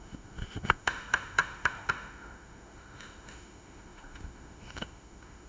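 A run of about six sharp claps in quick succession, around four a second, starting about a second in, with a few fainter claps later and a single one near the end, echoing in a large hall.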